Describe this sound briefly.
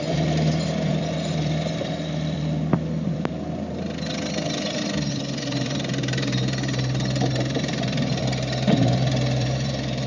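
Caterpillar 287B compact track loader's diesel engine running as the machine drives and turns.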